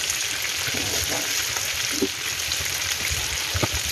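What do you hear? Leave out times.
Pieces of crocker fish (hake) frying in hot oil.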